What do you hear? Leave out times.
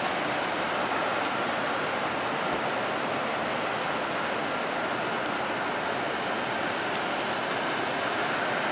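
VIA Rail passenger train of LRC cars rolling slowly into the station: a steady rumbling roar.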